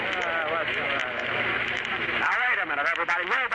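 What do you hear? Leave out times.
Studio audience laughing and applauding at length, heard on a narrow-band 1930s radio broadcast recording. It is a steady crowd roar with individual laughs rising out of it here and there.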